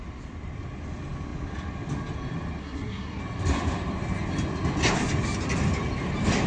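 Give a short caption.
Diesel-shunted container freight train rolling slowly past.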